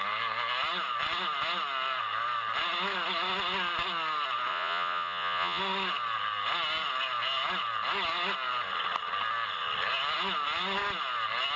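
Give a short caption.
Motocross dirt bike engines racing, revving up and down continuously with their pitch rising and falling.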